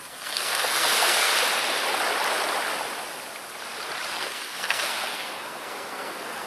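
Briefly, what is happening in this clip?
Black Sea surf.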